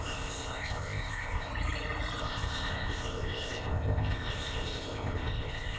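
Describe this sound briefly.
New Holland 1545 combine harvester running steadily as it reverses on its crawler tracks, with engine hum and mechanical rattle.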